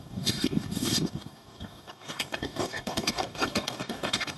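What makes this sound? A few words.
hammer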